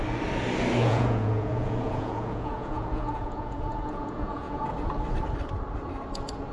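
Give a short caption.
Electric bike's motor whining at a steady pitch while cruising, over wind and road rumble.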